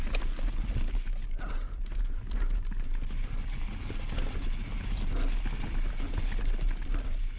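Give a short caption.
Enduro mountain bike riding fast downhill over rough dirt and rock: steady wind rush and rumble on the microphone, with tyre noise and the rattle of the bike over the ground.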